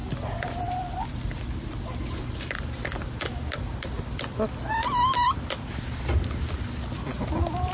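Pullets (young laying hens) clucking softly, with a few short calls about half a second in, in the middle and near the end, over a scatter of sharp ticks.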